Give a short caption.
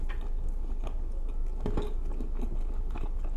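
Close-miked chewing and mouth smacking of a person eating rice and roast chicken by hand, full of small wet clicks, over a steady low hum.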